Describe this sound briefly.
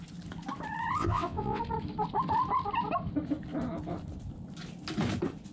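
Chickens clucking as they feed, with sharp taps of their beaks pecking at food on the ground.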